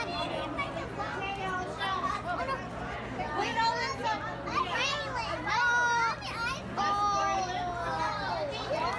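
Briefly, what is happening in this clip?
Several children's high-pitched voices calling out and talking excitedly over one another, with a background of room chatter.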